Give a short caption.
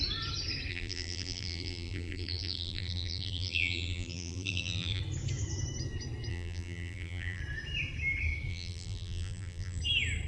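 Birdsong: several birds chirping and singing in quick overlapping phrases, starting abruptly.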